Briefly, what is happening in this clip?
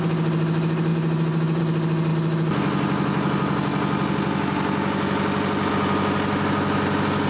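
Detroit Diesel 8V71T two-stroke V8 diesel running steadily on its first start after restoration, with no exhaust pipe fitted so it blows straight out of the turbo.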